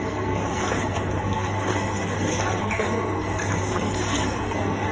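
Water running steadily from a salon backwash basin's shower spray hose, rinsing hair into the basin.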